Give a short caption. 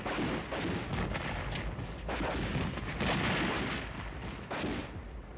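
Loud, sustained battle noise of a mock street-combat exercise.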